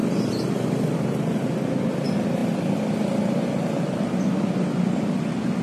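Steady, even rumble of road traffic, with no single vehicle standing out.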